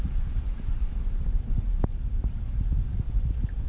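Loud low rumble of wind or handling noise on the microphone, with a few small splashes and knocks from two young white sturgeon thrashing in shallow water in a plastic tub. The fish are agitated, a sign of stress from ammonia in their shipping water.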